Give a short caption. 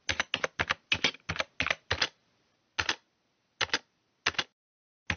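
Rapid, irregular clicking in dense runs.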